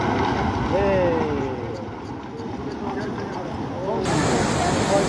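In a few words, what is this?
floodwater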